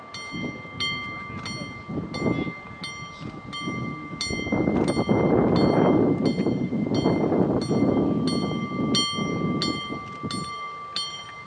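Dm7 'Lättähattu' diesel railcar running past close by, its engine and wheels on the rails, loudest about halfway through and easing near the end. Throughout, a bell rings about twice a second over a steady high tone.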